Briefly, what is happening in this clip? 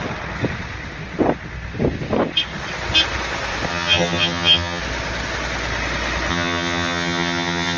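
Refuse truck's diesel engine idling steadily.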